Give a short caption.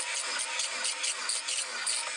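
Benchtop drill press boring into a small block of wood. For most of the stretch there are only scattered clicks and knocks as the block is handled and set on the metal table.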